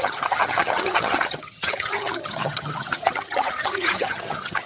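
Water splashing and swishing as a plastic toy camel is scrubbed by hand in a shallow tub of water, with a brief break about two seconds in.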